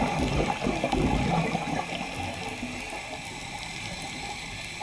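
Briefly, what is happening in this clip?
Scuba regulator exhalation heard underwater.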